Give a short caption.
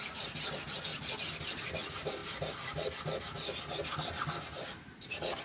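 A hand rubbing chalk pastel into drawing paper to smudge and blend it.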